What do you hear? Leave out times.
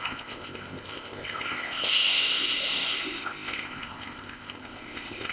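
Scuba regulator breathing underwater.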